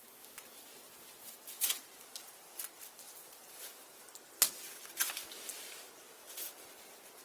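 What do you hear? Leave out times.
Mora carbon-steel knife shaving thin curls off the face of a flat spruce spoon blank, smoothing it flat.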